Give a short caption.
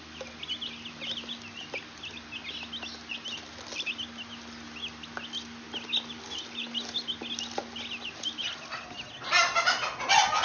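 Broiler chicks peeping.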